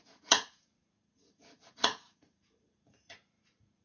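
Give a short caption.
Kitchen knife slicing peeled potatoes into rounds on a bamboo cutting board.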